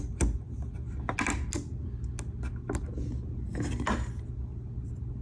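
Button caps of an Apple TV 4K Siri Remote being pushed and snapped into place: a series of sharp plastic clicks, a quick cluster about a second in and the loudest single click with a brief rustle a little past halfway.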